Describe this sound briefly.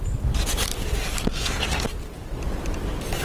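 Handling noise as a hand-held camera is turned around.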